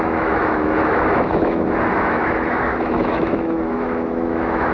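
Two-stroke Mercury outboard motor running at high speed with a steady drone, over the rushing hiss of water and spray.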